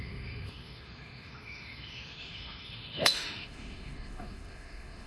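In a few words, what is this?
cricket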